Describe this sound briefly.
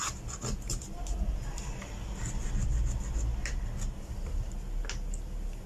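A cloth rubbing and wiping over a Redmi Note 8's bare mid-frame, with scattered small clicks and taps from handling the phone.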